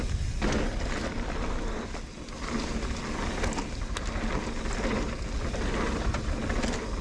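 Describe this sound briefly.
Trek Fuel EX 8 full-suspension mountain bike ridden along a dirt trail: steady tyre noise and wind rumble, with rapid clicks and rattles from the chain and frame over bumps.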